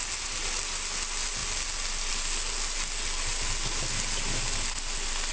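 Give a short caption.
Smoked, cured beef roast searing in a hot cast iron skillet: a steady, high-pitched sizzle.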